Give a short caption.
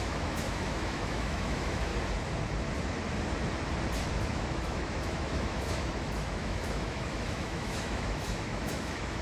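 Hurricane wind howling steadily against a house, with frequent sharp knocks and rattles from the building being buffeted.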